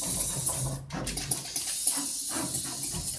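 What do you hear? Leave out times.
SMT460 pick-and-place machine running: rapid clicking from the moving placement head over a steady high hiss, with low motor hum underneath.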